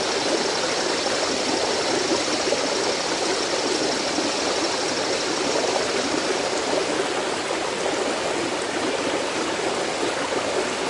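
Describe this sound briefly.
Shallow rocky creek flowing steadily, a constant water sound.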